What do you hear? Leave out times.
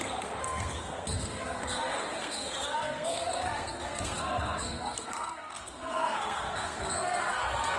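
Basketball game in a gym: a ball being dribbled on the hardwood court, with crowd and players' voices and shouts all through, echoing in the large hall.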